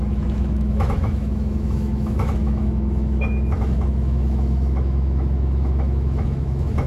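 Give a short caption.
Inside an Orion city bus under way: the engine and drivetrain drone steadily low.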